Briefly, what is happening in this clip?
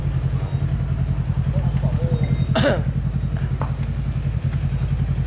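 A motorcycle engine idling steadily close by, a rapid even pulse that never rises or falls.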